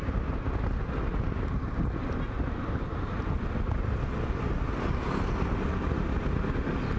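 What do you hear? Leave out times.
Scooter engine running under a steady rush of wind on the microphone while riding, its hum drifting gently up and down in pitch.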